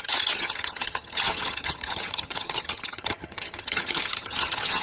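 Clear plastic pouch crinkling and rustling as a hand rummages in it and pulls out paper tags and cards, a steady string of irregular crackles.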